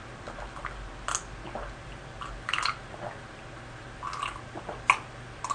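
Drinking from a glass, with several faint, short sips and swallows spread out, the clearest about four and a half seconds in.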